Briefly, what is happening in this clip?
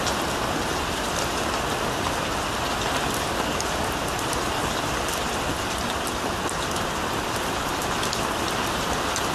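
Steady rain falling: an even hiss with scattered sharper ticks of single drops.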